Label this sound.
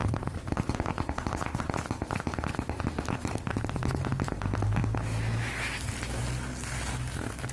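crinkling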